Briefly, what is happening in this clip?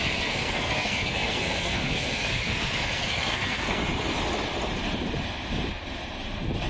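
Duranto Express LHB passenger coaches passing close at high speed: a steady rush of wheel-on-rail noise with clickety-clack.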